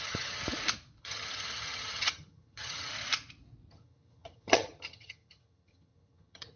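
Canon 310XL Super 8 camera's motor and film-drive mechanism running in three short bursts with an empty cartridge chamber, each a steady whirr with a high whine, the last the shortest. Then a sharp click, the loudest sound, and a few lighter handling clicks.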